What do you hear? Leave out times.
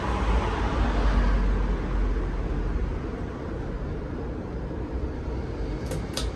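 Casablanca Lanai ceiling fan running on its newly replaced capacitor.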